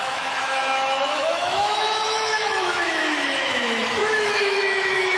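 A drawn-out call over the arena's public-address system just after a made three-pointer: one long, unbroken voice that rises slowly in pitch and then slowly falls, over the noise of the crowd.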